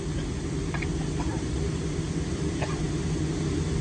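Steady cabin rumble of a Boeing 737-500 taxiing after landing, its engines running at low power, with a low hum under an even rushing noise. A couple of faint short sounds come from the cabin, about a second in and near three seconds.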